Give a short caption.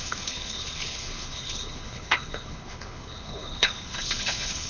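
Egg frying in oil on a Weber Q griddle plate: a faint sizzle with scattered crackling pops.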